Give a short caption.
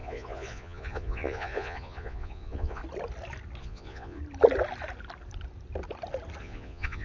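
Kayak paddling.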